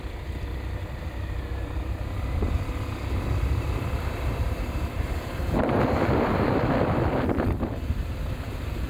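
Wind buffeting the microphone of a moving motorcycle, with the motorcycle's engine running steadily underneath. A louder rush of noise swells about five and a half seconds in and lasts about two seconds.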